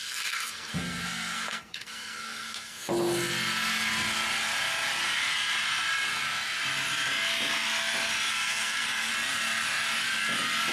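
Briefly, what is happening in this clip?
Small electric motors of a 12 cm radio-controlled mini submarine running in a bathtub of water.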